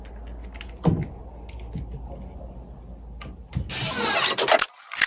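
Cordless drill-driver driving a screw through the back of a metal junction box into a wooden joist. The motor runs in two short spurts, about four seconds in and again just after five.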